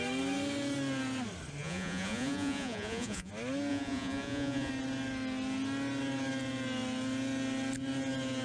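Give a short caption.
Polaris RMK 850 snowmobile's two-stroke engine heard from the rider's seat, revving up and down again and again as the throttle is worked through deep snow.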